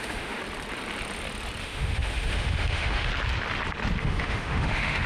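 Mountain bike tyres rolling over a loose gravel track, a steady crunching hiss. About two seconds in, a low rumble of wind on the microphone grows louder.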